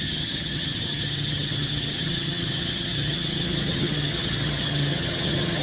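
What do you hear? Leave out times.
Steady, high-pitched chorus of forest insects.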